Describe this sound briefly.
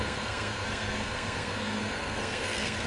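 Steady idling engine heard from inside a stopped vehicle: an unbroken low drone under an even hiss.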